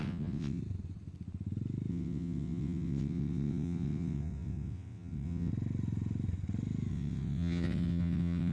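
Rusi KRY 200 dirt bike's single-cylinder engine running as it is ridden over rough rocks, the throttle opening and easing off several times. It is loudest near the end as the bike comes closer. A few light clicks come near the start.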